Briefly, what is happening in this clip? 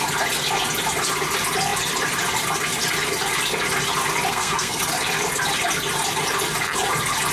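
Steady running-water noise, like a trickle or a filter outflow, with faint scattered clicks throughout.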